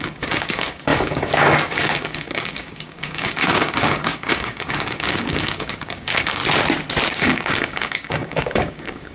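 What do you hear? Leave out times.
Plastic packaging crinkling and tearing as it is handled and opened, in irregular bursts with a few sharper cracks.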